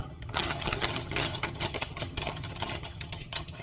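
Quick, irregular clicking and rustling as almond flour is scooped and measured into a mixing bowl.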